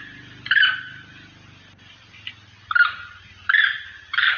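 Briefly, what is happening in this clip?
Long-tailed macaque calls played as a hunting lure.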